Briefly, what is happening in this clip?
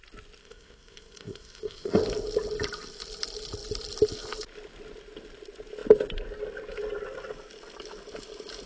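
Sea water heard through a diver's camera, most likely underwater: a continuous rushing water noise with scattered clicks and a steady hum underneath, and a couple of sharper knocks in the first part.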